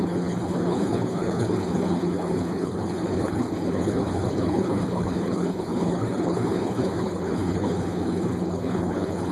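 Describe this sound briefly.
Steady drone of heavy machinery: a constant low hum under a dense rushing noise.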